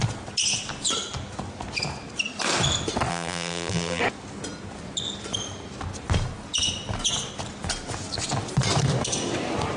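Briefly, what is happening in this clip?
Badminton rally: a string of sharp racket hits on the shuttlecock, trading back and forth at an irregular pace, with short shoe squeaks on the court mat between strokes.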